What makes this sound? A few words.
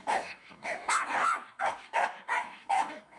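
dog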